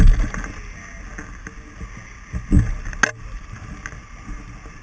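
Dull thumps and a sharp click while a gaffed fish is handled at a boat's rail, over steady boat and water noise. A heavy low thump comes at the start and another about two and a half seconds later, with the single sharp click just after it.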